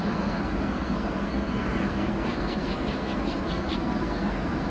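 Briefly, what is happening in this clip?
WAP-7 electric locomotive hauling a passenger train, approaching slowly with a steady rumble and hum that grows louder as it nears.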